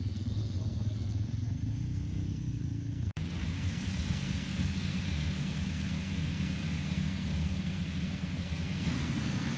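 Motocross dirt bikes' engines. First a nearby bike runs and revs up and back down; after a brief break, a whole start line of bikes revs together in a steady, dense din while waiting for the start.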